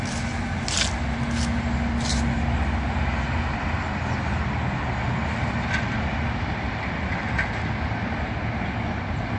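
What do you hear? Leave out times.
A large flock of small birds lifting off a lawn and wheeling overhead: a steady rush of many wings over a low traffic rumble.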